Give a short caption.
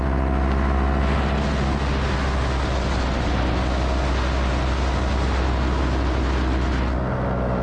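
Electric motors and propellers of an FPV model aircraft running steadily, a droning hum of several tones with air rushing over the onboard microphone.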